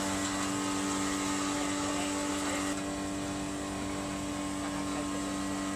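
Stainless-steel electric flour mill (pulveriser) running with a steady motor hum and whine while dried cooked rice is fed into it by hand to be ground into flour. The sound drops a little in level about two and a half seconds in.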